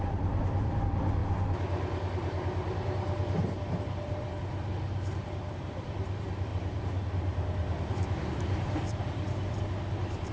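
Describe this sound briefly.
Double-decker AC express coach running at speed on the track, heard at the coach doorway.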